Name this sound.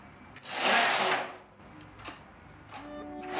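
knitting machine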